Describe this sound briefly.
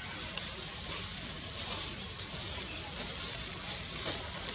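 A steady high-pitched insect chorus droning without a break.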